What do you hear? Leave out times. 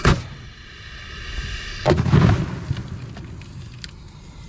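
Consumer firework canister shell exploding inside an HDPE mortar tube held in a wooden rack: a hiss.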